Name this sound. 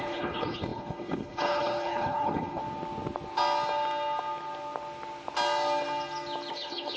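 church bell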